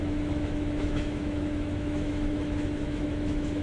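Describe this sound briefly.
Steady hum of the onboard diesel generator set in a 203-series commuter car, with one strong constant tone, over the low rumble of the train and a few short knocks.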